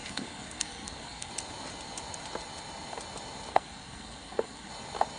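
Hoofbeats of a ridden horse on an arena surface, faint and sparse as the horse moves away, over a steady background hiss. Three sharper knocks come in the second half.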